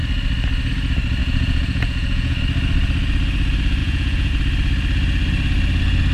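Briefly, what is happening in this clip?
Triumph Street Scrambler 900's water-cooled parallel-twin engine running through a Vance & Hines slip-on silencer as the bike is ridden on the road.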